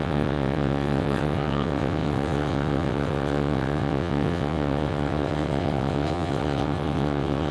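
Liquid poured in a steady stream from a stainless pot into an insulated bottle, over the constant hum of a truck camper's air-conditioning unit running.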